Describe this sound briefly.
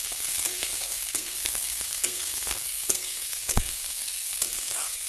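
Sliced onions sizzling steadily as they fry in hot mustard oil in a kadai, stirred with a spatula that scrapes and clicks against the pan.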